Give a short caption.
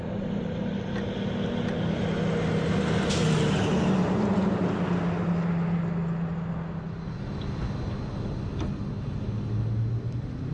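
Logging trucks and traffic passing on a highway.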